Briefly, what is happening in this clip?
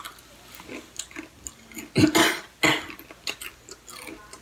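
A person chewing a crunchy Paqui ghost pepper tortilla chip: scattered small crunches.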